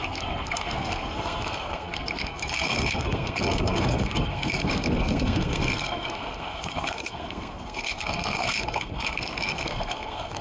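Dog sled runners sliding and scraping over snow, the wooden sled frame knocking and rattling as it goes. The scraping grows louder for a few seconds from about two and a half seconds in.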